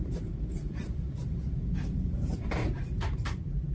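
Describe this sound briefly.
Pencil scratching on paper in a series of short, quick strokes, sketching the spiky needles of a branch. Faint, with irregular gaps between strokes.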